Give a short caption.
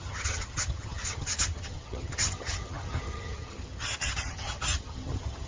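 Someone writing or drawing a diagram by hand: a run of short, irregular strokes, with a low rumble underneath.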